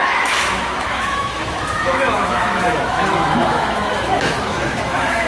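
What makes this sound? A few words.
voices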